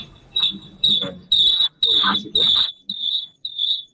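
Broken-up, garbled speech coming through a remote live-link audio feed, cut into short bursts about twice a second, each with a shrill high tone riding on it. This is the sign of a poor connection to the field reporter.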